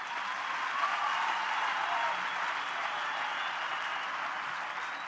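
Audience applauding, building up just after the start and tapering off near the end, with a faint voice calling out in the crowd about half a second in.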